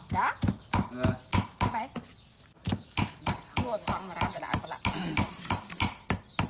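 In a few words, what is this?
chopping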